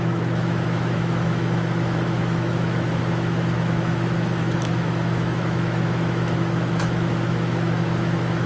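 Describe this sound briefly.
Laminar flow hood blower running steadily: a constant rush of fan noise over a low hum, with a few faint ticks.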